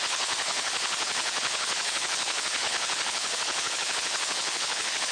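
Belt-fed machine gun firing one long continuous burst of fully automatic fire, about ten shots a second, echoing in a small brick-walled firing room. The burst stops abruptly near the end.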